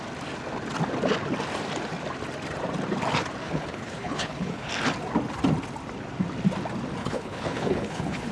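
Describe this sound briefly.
Wind buffeting the microphone over choppy water, with repeated splashes and slaps of water around small sailing boats.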